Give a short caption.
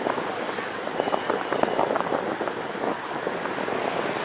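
Road traffic heard from the roof of a moving car: a steady rush of tyre and engine noise.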